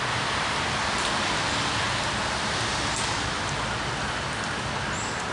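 Steady outdoor background noise: an even hiss over a low hum, with a few faint clicks and a slightly louder one near the end.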